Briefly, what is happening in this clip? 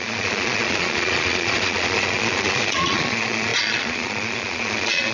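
Sharp metal-on-metal clinks, about six or seven spread through the stretch, from hand ladles and steel mold boxes during the hand-pouring of molten iron into sand molds.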